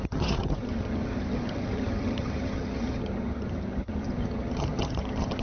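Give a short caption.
A steady hum at one pitch over a low rumble, like a motor or appliance running.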